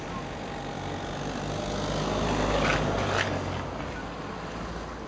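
Car engine and tyre noise heard from inside a moving car on a snow-covered street. The noise swells to a peak about three seconds in, as an oncoming car passes, and then eases off.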